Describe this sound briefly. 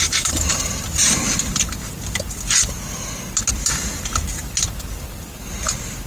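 Irregular small metallic clicks and light rattling from a screwdriver and a cordless drill being handled.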